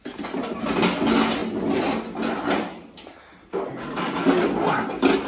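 Rolling and scraping noise of a child's wagon and other items being shifted on a concrete floor, in two stretches of a few seconds each.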